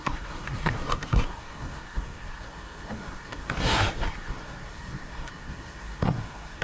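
Scattered clicks and knocks of a computer mouse being handled and clicked while a web page is scrolled, with a short hiss about four seconds in.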